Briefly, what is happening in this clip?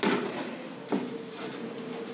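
Ruler and marker handled on a paper-covered drawing board: several sharp taps and clicks as the ruler is set down and lined up.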